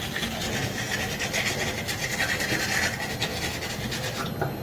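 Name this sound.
toothbrush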